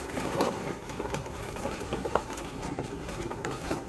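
Plastic shopping trolley rattling and clicking as it is pushed along a supermarket aisle, a steady clatter of small irregular ticks over store background noise.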